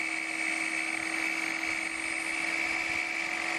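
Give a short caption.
A Chicago Electric 15-amp, 10-inch table saw runs at a steady pitch with its blade spinning while a pine board is pushed through.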